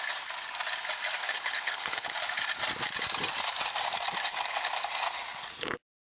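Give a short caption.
Coin-eating dog bank toy working: a click as the coin is set on its plate.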